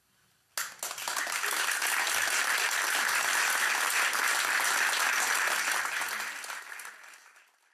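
Audience applause in a concert hall: after a moment of near quiet, many people start clapping together just under a second in, the applause holds steady, then fades away near the end.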